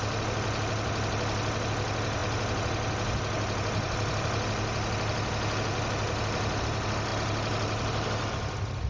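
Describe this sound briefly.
Sawmill running.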